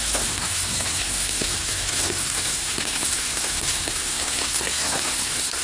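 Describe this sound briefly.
Steady rain falling.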